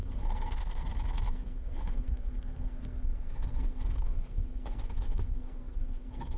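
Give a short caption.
Graphite pencil scratching across paper in rapid back-and-forth hatching strokes as fur is shaded, in runs broken by brief pauses, over a steady low hum.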